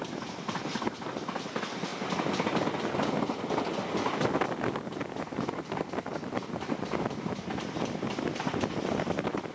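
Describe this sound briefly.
Steam-hauled passenger train running at speed, heard from an open carriage window: a steady rumble and rattle of the coaches on the track.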